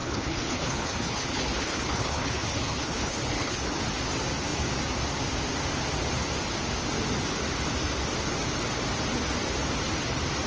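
Steady rushing of a waterfall pouring over artificial rockwork, an even wash of noise with no breaks.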